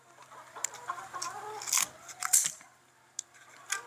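Chickens clucking, with several sharp snips and cracks of kitchen shears cutting through king crab leg shell, the loudest about two and two and a half seconds in. A low steady hum runs underneath.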